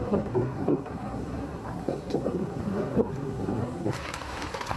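A passenger train running, heard from inside a compartment: a dense, steady rumble with irregular knocks and rattles. A faint steady whine in it stops about two-thirds of the way through.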